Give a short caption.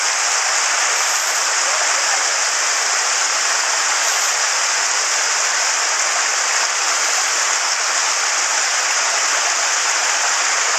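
Mountain stream water rushing steadily over rocks, with a small waterfall pouring into a pool.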